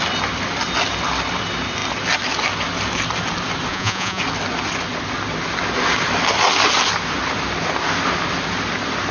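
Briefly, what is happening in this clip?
W-series crusher running, its rotor shredding paper sacks fed into the hopper. A steady motor hum sits under a dense churning noise.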